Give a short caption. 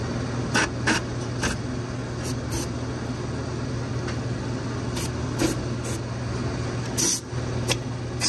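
Repeated hissing blasts of compressed air from a blow gun, blowing debris out of the empty injector bores in a 6.7 Powerstroke diesel's cylinder head.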